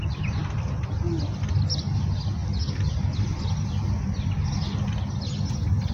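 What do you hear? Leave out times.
Small birds chirping, many short high chirps overlapping, over a steady low hum.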